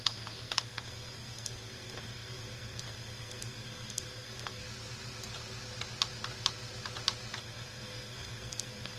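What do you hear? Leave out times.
Scattered computer mouse and keyboard clicks, about a dozen sharp ones with a few in quick clusters, over a faint steady hum.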